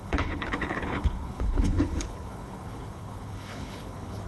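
Propane burners of a Blackstone 28-inch griddle running with a steady low rush, turned down to medium. Over it come several sharp clicks and clatters in the first second or so from metal tongs and the seasoning container being handled.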